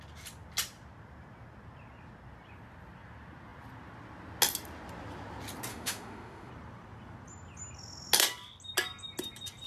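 Walther PPQ spring airsoft pistol fired unsuppressed: sharp single snaps, the loudest about halfway through and again near the end, among quieter clicks.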